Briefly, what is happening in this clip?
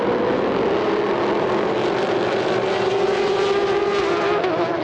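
A packed field of Le Mans prototype and GT endurance race cars running bunched up through the opening corners after a race start. Many engines overlap at high revs, their pitches falling and rising as the cars brake, shift and accelerate.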